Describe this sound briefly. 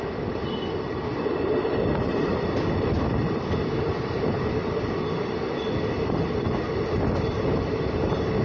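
Passenger express coaches rolling past on the adjacent track at close range.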